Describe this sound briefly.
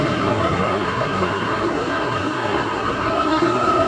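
Sur-Ron electric dirt bike's motor and drivetrain whining while riding.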